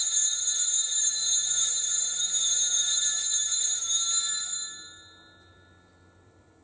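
Altar bells ringing at the elevation of the consecrated host, a steady bright jingling that dies away about four and a half seconds in.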